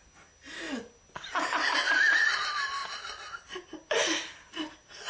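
A person laughing: a long fit of giggling begins about one and a half seconds in, and a second burst of laughter comes just after four seconds.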